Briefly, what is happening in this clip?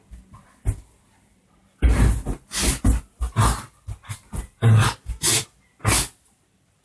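Two Bearded Collies play-fighting at close range: a string of short, breathy puffs and scuffles at irregular intervals.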